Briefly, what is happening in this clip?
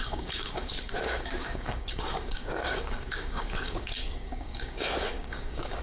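A person slurping and chewing rice noodles in broth close to the microphone, in irregular short wet bursts.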